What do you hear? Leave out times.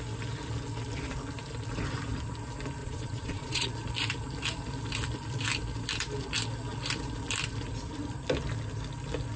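Sausages and vegetables sizzling in sauce in a frying pan while a slotted spatula stirs them. The spatula scrapes and clicks against the pan.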